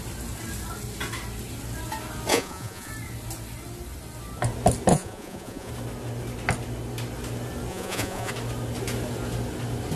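Bubble-waffle irons being handled: scattered sharp metal clanks and knocks, loudest as three in quick succession about halfway through, over a steady low hum.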